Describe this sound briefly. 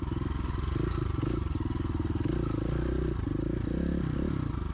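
Dirt bike engine running continuously as the bike is ridden along rocky singletrack, its pitch rising and falling with the throttle.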